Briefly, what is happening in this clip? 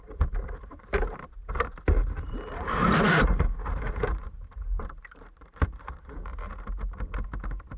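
Water splashing and sloshing with knocks and rubbing against the hull of a swamped RC speedboat as it is handled at the water's edge, heard through a camera mounted on its bow.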